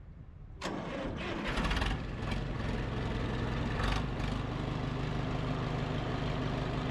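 HMT 5911 tractor's three-cylinder diesel engine starting about a second in and then running steadily.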